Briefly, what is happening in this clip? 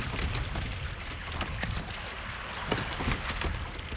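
Wind buffeting the microphone in a heavy low rumble, over water rushing and splashing irregularly against the hull of a sailing boat under way.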